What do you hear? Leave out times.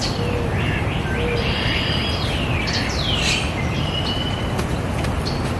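Woodland birds calling: scattered short chirps and falling whistled notes from several birds, over a steady low rumble.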